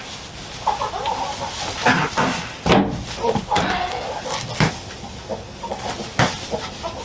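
Chickens clucking, with three sharp knocks about a second and a half apart, the first about three seconds in.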